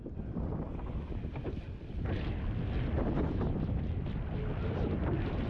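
Wind buffeting the microphone over water rushing and splashing around a surf boat's sweep oar as the crew rows. It gets louder over the first couple of seconds.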